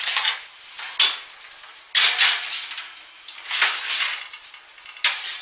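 A round metal baking pan clanking against the wire racks as it is set into an open oven. About five sharp metallic clanks with short ringing, spread a second or so apart.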